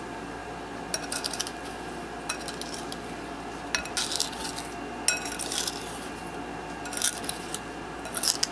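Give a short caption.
A wooden spoon clinking and scraping against a glass bowl in many short, irregular knocks as diced peaches are tossed with sugar.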